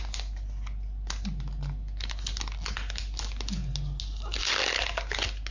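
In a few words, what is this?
booster pack wrapper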